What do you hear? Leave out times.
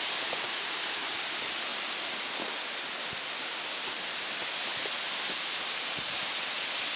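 Steady rushing of a tall waterfall, an even wash of falling-water noise.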